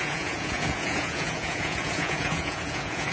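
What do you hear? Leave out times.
Heavy fall of medium-sized hailstones, a dense, steady rush of countless small impacts with no break or change.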